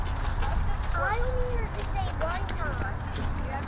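Distant, indistinct voices of players and spectators around a youth baseball field, over a steady low rumble.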